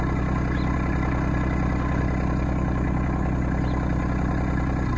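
RK25 compact tractor's diesel engine idling steadily, then shut off about five seconds in, the engine sound cutting out abruptly.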